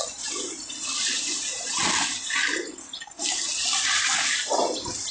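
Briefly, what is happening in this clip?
Dry rice stalks and leaves rustling and crackling as ripe upland rice plants are pushed through and handled, with scattered light snaps.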